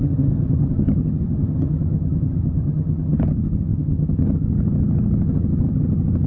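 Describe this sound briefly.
Triumph Scrambler 1200 XC's 1200 cc parallel-twin engine heard from the rider's seat in city traffic.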